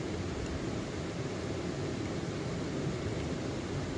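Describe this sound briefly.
Shallow river water rushing and sloshing around a plastic gold pan held tilted in the current, a steady sound, as the pan is washed down to clear off the lighter gravel and leave the heavy concentrate.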